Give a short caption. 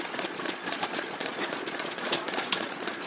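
Several vintage stationary engines running at once: a steady, dense mechanical clatter with many sharp clicks.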